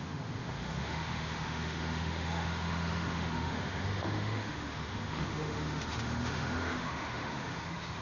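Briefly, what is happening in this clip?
Street traffic.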